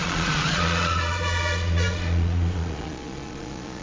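Motorcycle engine running as the bike approaches, with a vehicle horn sounding one steady honk of about two seconds starting about a second in.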